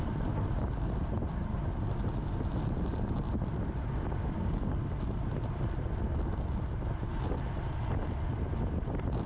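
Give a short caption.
Wind rushing over a GoPro's microphone on a road bike at racing speed: a loud, steady, low rush with no let-up.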